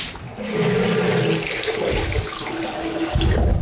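Water running from a single-lever bathroom mixer tap into the sink basin, turned on about a second in and shut off near the end.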